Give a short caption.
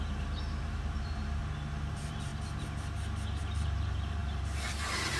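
Aerosol can of insecticide spray jetting a stream.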